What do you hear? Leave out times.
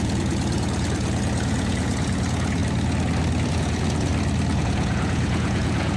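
Grumman FM-2 Wildcat's Wright R-1820 Cyclone nine-cylinder radial engine running steadily at low power as the fighter taxis.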